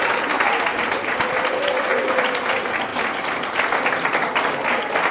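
Crowd applause: many hands clapping in a dense, steady patter.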